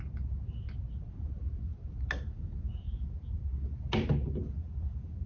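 Handling of a skincare product container over a low steady room hum: a few small clicks, then a sharp click a little before the middle and a louder knock about two-thirds through, as the container is put down on a hard surface.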